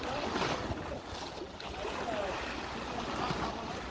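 Small sea waves washing and splashing against rocks, with wind rumbling on the microphone.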